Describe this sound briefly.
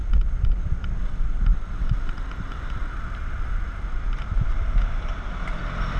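Wind buffeting and road rumble on the microphone of an action camera on a road bicycle being ridden along paved streets.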